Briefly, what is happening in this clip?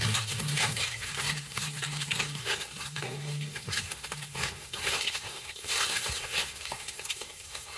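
Leopard's claws scraping and scratching on tree bark as it climbs the trunk hauling its kill: a rapid, irregular run of scratchy clicks.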